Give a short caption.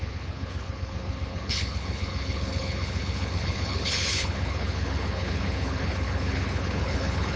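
Amtrak GE P42DC diesel locomotive running as a passenger train rolls past on the station track: a loud, steady, pulsing low rumble. A few brief sharp noises cut through it.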